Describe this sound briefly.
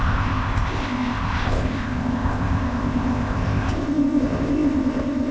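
Race car engine running hard at speed, its note climbing slowly and dropping back a few times, over steady road and wind noise.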